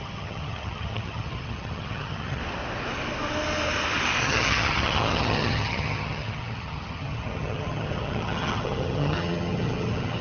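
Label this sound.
road traffic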